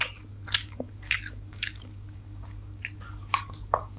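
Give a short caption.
A person chewing a mouthful of food with the mouth open.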